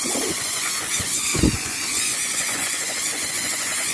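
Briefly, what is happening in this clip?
Handheld electric rotary tool running at high speed with a steady high whine as its bit is worked over dry bonsai deadwood.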